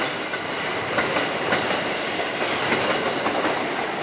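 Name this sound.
train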